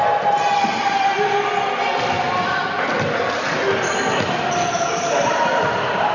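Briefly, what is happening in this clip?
Volleyball being struck during play.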